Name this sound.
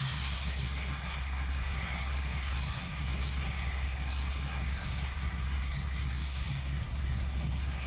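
horse hooves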